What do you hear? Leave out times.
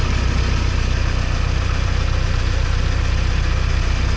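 Piper Colt's four-cylinder Lycoming aircraft engine and propeller running steadily at low taxi power, heard from inside the cabin.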